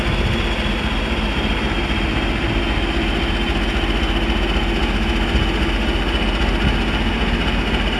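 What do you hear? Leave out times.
CP 1400-class English Electric diesel locomotive running as it approaches.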